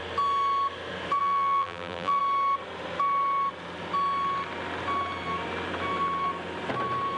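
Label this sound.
backup alarm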